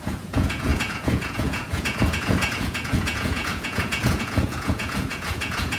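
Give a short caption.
Paintbrush dabbing and stroking oil paint onto a stretched canvas.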